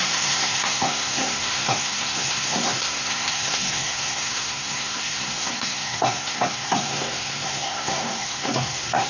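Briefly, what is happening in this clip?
Chopped vegetables sizzling in oil as they are stir-fried in a nonstick pan, with a steady hiss broken by scattered taps and scrapes of a wooden spatula against the pan.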